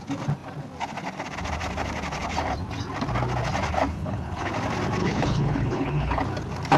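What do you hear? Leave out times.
Hands scrubbing and rinsing a plastic air-conditioner indoor-unit casing, with rubbing, scraping and water sounds.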